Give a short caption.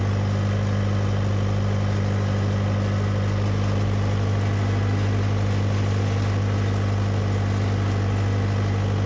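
Case 450C crawler dozer's diesel engine running steadily as the machine is driven.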